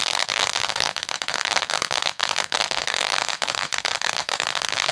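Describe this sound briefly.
Red Rhino Twilight Fright 500-gram firework fountain burning: a dense spraying hiss packed with rapid crackling pops.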